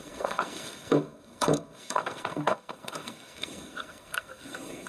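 A series of sharp knocks on a wooden timber girder as it is worked into position on its piers: about six knocks in the first three seconds, then fainter taps and ticks.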